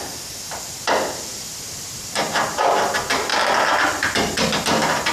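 Steel scribe scratching on sheet metal, tracing the antenna hole's outline onto a patch, in many short irregular rasping strokes that start about two seconds in after a couple of light ticks.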